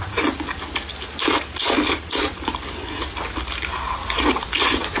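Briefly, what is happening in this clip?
Close-miked eating sounds: wide flat noodles in chili oil being slurped in and chewed wetly, in irregular bursts.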